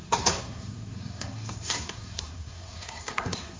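A few light knocks and clatters as a small electric cooking pot is set down, its glass lid put on and its power cord handled.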